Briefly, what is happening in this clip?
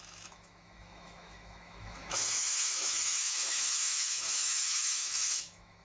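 Sanitizing mist fogger spraying disinfectant mist with a loud steady hiss.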